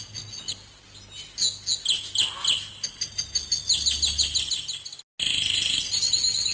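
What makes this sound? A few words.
birdsong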